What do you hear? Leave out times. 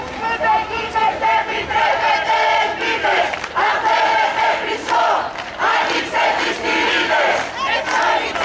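Large crowd of marchers shouting slogans together, many voices rising and falling in repeated phrases.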